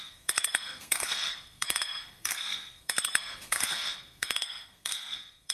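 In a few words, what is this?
spoon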